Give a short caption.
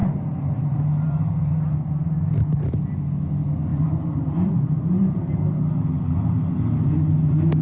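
A field of standard saloon speedway cars, several engines running together.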